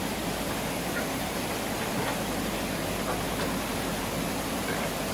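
Mountain stream rushing fast over rocks and boulders: a steady, even whitewater rush.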